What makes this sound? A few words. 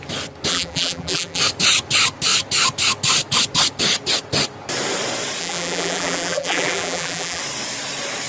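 spray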